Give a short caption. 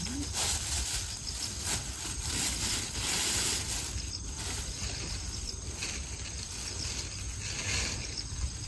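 A few short rustles and clicks of chestnut picking: tongs working in the dry burrs and chestnuts dropping into a plastic bag, over a steady low rumble.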